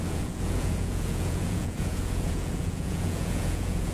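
Passenger ferry under way: a steady low engine drone under the rush of water along the hull and wind buffeting the microphone.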